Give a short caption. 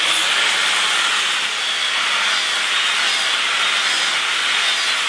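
Makita angle grinder with a flap disc grinding steel, steady and loud.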